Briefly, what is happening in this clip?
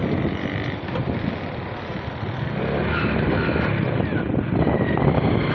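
Motorcycle heard from the pillion seat while riding.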